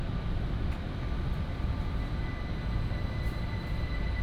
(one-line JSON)
{"title": "苓雅區, Kaohsiung City - Red Line (KMRT)", "date": "2014-05-14 07:56:00", "description": "from Formosa Boulevard station to Sanduo Shopping District station", "latitude": "22.62", "longitude": "120.30", "altitude": "8", "timezone": "Asia/Taipei"}